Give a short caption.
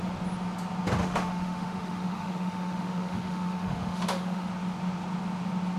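Tram running between stops.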